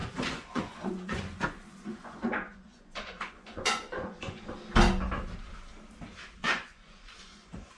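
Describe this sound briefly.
Irregular clanks, knocks and scraping as a heavy 1964 Bridgeport milling machine is worked on a hand pallet truck and wooden timbers are set under its base.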